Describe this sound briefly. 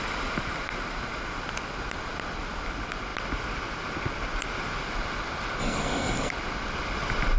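Ocean surf washing in and out around shoreline boulders, a steady rushing hiss, with many scattered sharp clicks throughout.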